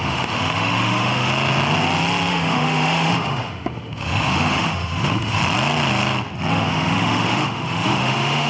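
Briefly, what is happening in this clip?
Demolition derby car engines revving hard, their pitch rising and falling as the cars shove against each other.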